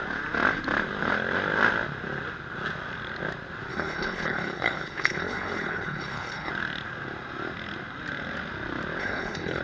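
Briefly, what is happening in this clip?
Onboard sound of a KTM off-road motorcycle's engine running and revving up and down on a slow trail climb, with other dirt bikes close ahead, plus rattling and clatter from the bike.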